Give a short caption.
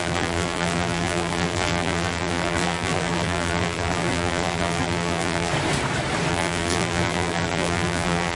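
Steady rain falling, with scattered sharp clicks over it.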